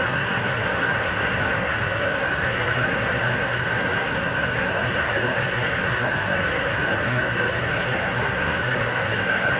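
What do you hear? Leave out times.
Nuri third-stage 7-tonne-class kerosene and liquid-oxygen rocket engine in a sustained test firing on an altitude-simulation stand: a loud, unbroken rushing roar with a steady high whistle-like tone running through it. The steady, unchanging sound is that of a stable long-duration endurance burn.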